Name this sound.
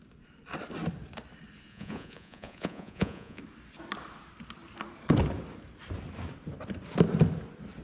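power drill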